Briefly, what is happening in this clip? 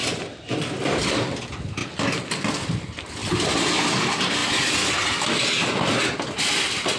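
Corrugated metal roofing sheet clanking and scraping as it is pulled off a pile and lifted upright.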